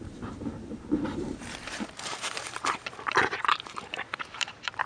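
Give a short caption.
Walking through brush and dry fallen leaves.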